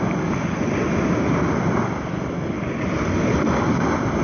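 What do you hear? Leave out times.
Small sea waves breaking and washing up a sandy beach.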